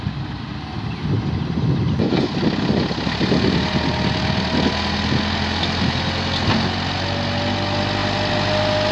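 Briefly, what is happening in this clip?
Massey Ferguson farm tractor diesel engines running, the revs climbing in long slow pulls and easing off again, as when working with a heavily loaded soil trolley.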